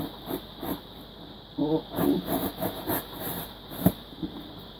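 Scissors cutting open a parcel's packaging: a run of irregular snips and scrapes, with one sharp click about four seconds in.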